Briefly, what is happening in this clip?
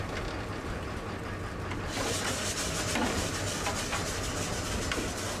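Crab workboat's engine running steadily underneath, with knocks and rattles from a wire crab pot being shaken out and crabs being handled.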